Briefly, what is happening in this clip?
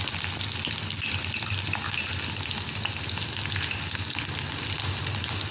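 Tadka of green chilli pieces, curry leaves and whole spices (mustard seeds, cumin, cloves, black pepper) frying in hot ghee in a stainless steel kadai. It makes a steady sizzle with scattered sharp crackles and clicks.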